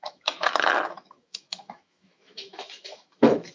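Computer keyboard typing and clicking in short, scattered bursts over an open webinar microphone, with silence between the bursts and one louder knock near the end.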